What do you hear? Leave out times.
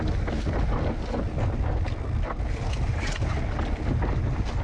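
Wind buffeting the microphone: a loud, irregular rush with a heavy low rumble and no steady engine tone.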